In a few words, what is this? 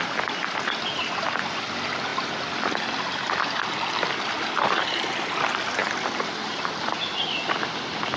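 stream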